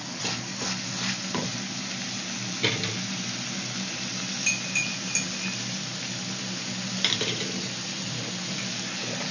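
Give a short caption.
Shredded cabbage and carrots sizzling in a frying pan while a slotted spatula stirs and tosses them, its strokes scraping and knocking against the pan at irregular moments over a steady frying hiss.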